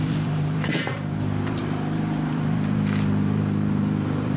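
Metal lid of a charcoal kettle grill set down over the grate with a single sharp clank about a second in, and a fainter click about three seconds in. Under it a steady low humming drone, like a motor running nearby.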